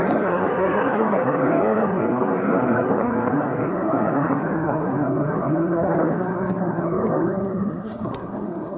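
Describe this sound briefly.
Jet engine growl of Mitsubishi F-2 fighters flying overhead in formation. It is loud and steady.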